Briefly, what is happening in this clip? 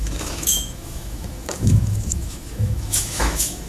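Jigsaw puzzle pieces handled and pressed into place on the puzzle board: faint, irregular clicks and taps with light rustling.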